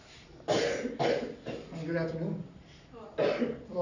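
A person coughing and clearing their throat: harsh bursts about a second in and again near the end, with a brief muffled voice between.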